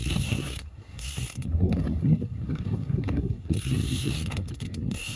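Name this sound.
fishing reel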